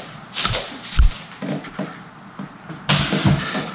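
A coffee table being carried and set down on a hardwood floor. One sharp, heavy thump comes about a second in, with lighter knocks around it, then a cluster of knocks and shuffling about three seconds in.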